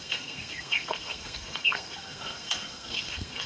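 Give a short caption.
Close-up eating sounds of a man biting and chewing pork and rice eaten by hand, with a couple of sharp clicks.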